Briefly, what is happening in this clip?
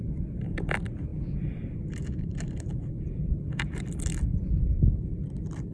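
Green glass bottles wedged in a rock crevice clinking and scraping against the stone as fingers handle them: scattered short clicks and scrapes over a steady low rumble.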